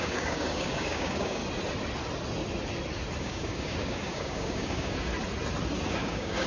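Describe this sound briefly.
Freight cars of a passing train rolling by: a steady rumble of steel wheels on the rails.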